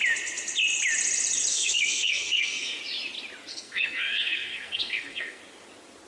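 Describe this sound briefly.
Birds chirping and singing in quick trilled phrases with sliding notes, repeated in bursts with short lulls, over a faint steady hiss.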